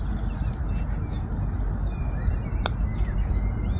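Single sharp click of a putter striking a golf ball about three seconds in, over a steady low rumble, with small birds chirping throughout.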